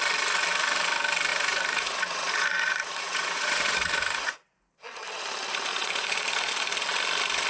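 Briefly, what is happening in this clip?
Small handheld power carver with a short chain bar running at high speed and cutting into wood, a steady high-pitched whine that cuts off abruptly several times and starts again.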